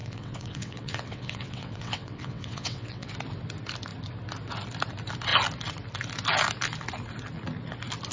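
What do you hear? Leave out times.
Foil wrapper of a Pokémon card booster pack being torn open and crinkled by hand.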